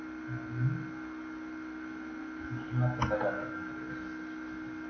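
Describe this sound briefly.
Steady electrical mains hum.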